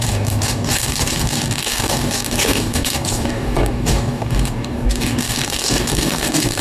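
Foil trading-card pack wrappers crinkling and crackling as gloved hands handle and open them, with a few sharper crackles, over a faint steady low hum.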